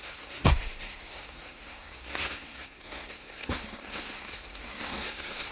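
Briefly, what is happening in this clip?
Clear plastic packaging bags rustling and crinkling as packed suits are handled.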